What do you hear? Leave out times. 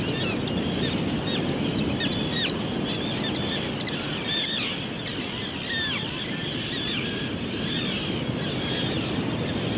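Terns calling: a dense stream of short, high, squeaky chirps and squeals, over a steady low background rush.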